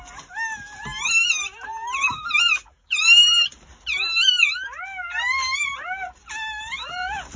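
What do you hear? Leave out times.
Newborn Jindo puppies crying: a continuous run of short, high, wavering squeals, rising and falling in pitch and often overlapping.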